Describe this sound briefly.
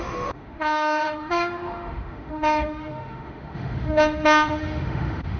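A rapid succession of British two-tone train horns from several different trains, a dozen or more short blasts, mostly high-low pairs, each clip cut off sharply into the next.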